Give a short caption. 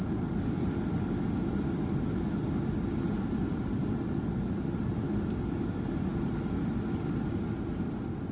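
Airliner cabin noise on final approach.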